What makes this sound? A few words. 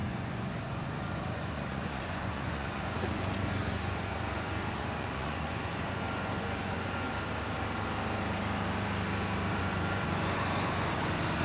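truck engine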